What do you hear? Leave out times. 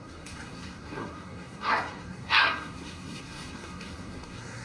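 Pups yipping during play: a couple of quieter yips.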